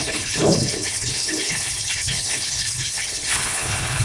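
Steady hiss from an aluminium karai heating oil on a gas burner. It grows louder near the end as boiled cabbage and beef go into the hot oil.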